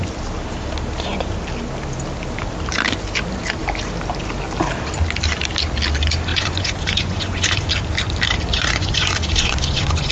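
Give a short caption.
Small dog biting and crunching an ice cube.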